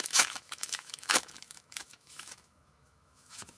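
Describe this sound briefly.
Pokémon card booster pack wrappers being crinkled and torn open by hand.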